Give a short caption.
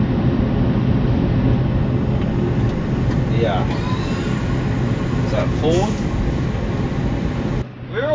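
Tractor cab sounds broken by cuts. First comes clicking and knocking from handling gear in the cab over a quieter background.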